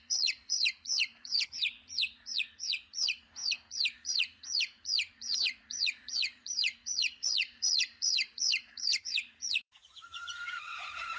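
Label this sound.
chicks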